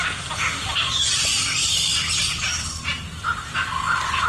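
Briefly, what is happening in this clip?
Birds chirping and chattering in a dense chorus.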